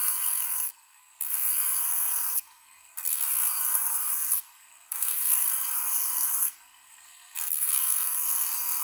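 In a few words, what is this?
rotary tool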